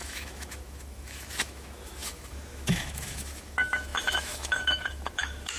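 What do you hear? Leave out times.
Small metal engine parts clicking and clinking as a piston, its wrist pin and a forged connecting rod are handled and fitted together.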